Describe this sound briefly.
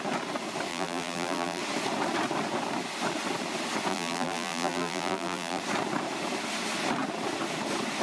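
Passenger train running through a long rail tunnel, heard from inside the carriage: a steady, dense rumble of the wheels on the rails, closed in by the tunnel.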